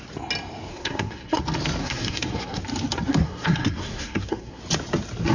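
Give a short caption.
Scattered light clicks, taps and rattles at irregular intervals: small engine parts and tools being handled and knocked together while reaching around a car engine's fuel rail.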